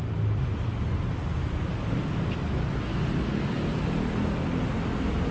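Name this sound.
traffic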